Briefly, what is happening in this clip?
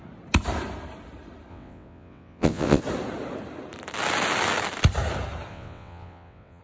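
Aerial fireworks display.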